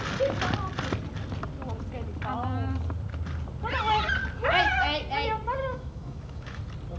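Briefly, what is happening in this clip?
Indistinct voices, several short bursts of talking or calling that the words cannot be made out from.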